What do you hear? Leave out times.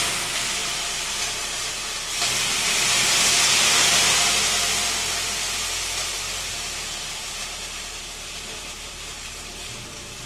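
Water thrown onto the hot stones of a sauna heater, hissing into steam.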